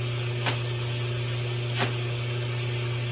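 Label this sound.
torch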